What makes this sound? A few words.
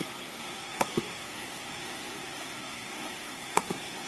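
computer mouse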